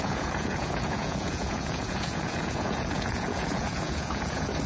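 A pot of instant ramyeon boiling on a portable gas burner: steady bubbling with many small pops.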